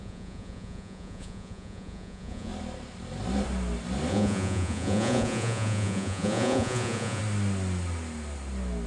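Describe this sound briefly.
Mercedes-Benz CLA 180's 1.6-litre turbocharged four-cylinder petrol engine idling.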